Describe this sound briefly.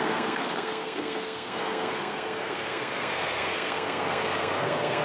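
Core veneer jointer (veneer composer) running: a steady, loud mechanical clatter of feed rollers and conveyors over a constant hum, with many small clicks and knocks as the veneer sheets are fed through.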